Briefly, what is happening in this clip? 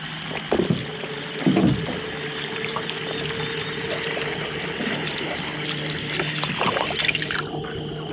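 Water sloshing and trickling around a small fishing boat, with scattered sharp knocks and clicks.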